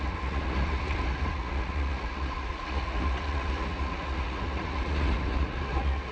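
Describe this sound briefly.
River rapids rushing around an inflatable raft, heard as a steady, dense roar of whitewater, with wind buffeting the microphone and a heavy low rumble.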